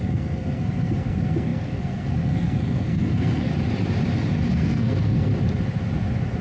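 Low, steady outdoor rumble, with a faint hiss that swells and fades about midway through.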